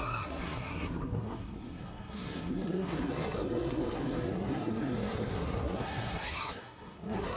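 Geprc Mark5 FPV quadcopter's brushless motors whining, the pitch rising and falling sharply with the throttle. A high whine drops away just under half a second in and a lower wavering whine runs through the middle. There is a quick swoop up and down about six seconds in, and the pitch climbs again near the end.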